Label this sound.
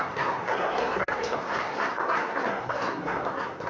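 applause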